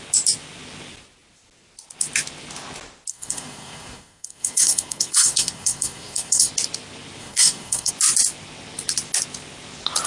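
Typing on a computer keyboard, with mouse clicks: a scattered run of light, separate key clicks, busiest in the middle stretch.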